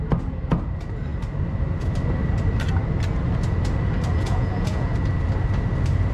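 Busy street food stall: a steady low rumble with irregular clicks and knocks of utensils, two sharper knocks near the start, and a thin steady high-pitched tone underneath.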